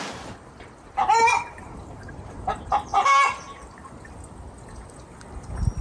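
A bird calling: two short calls about two seconds apart, with a few brief fainter sounds between them.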